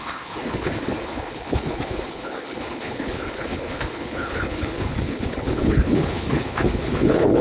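Wind buffeting the phone's microphone: an uneven, gusty low rumble that grows stronger toward the end.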